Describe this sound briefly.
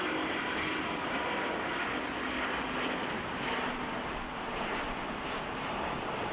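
Jet engines of an Airbus A350, its Rolls-Royce Trent XWB turbofans, at takeoff power: a steady roar as the airliner takes off and climbs out.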